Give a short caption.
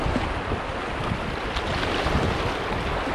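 Moving river water rushing through a shallow riffle, growing louder as the kayak runs down into the faster flow, with a few short paddle splashes and knocks on top.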